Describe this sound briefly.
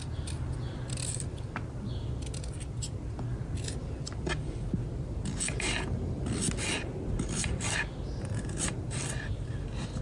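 Small kitchen knife peeling and cutting garlic cloves on a wooden cutting board: a run of light scrapes and crisp cutting clicks.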